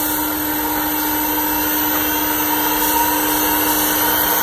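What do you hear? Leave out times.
5 HP HSD spindle of an AXYZ 6010 CNC router running its warm-up cycle: a steady, airy machine noise with a thin whine that climbs slowly in pitch as the spindle speeds up. It is running well, with no issues.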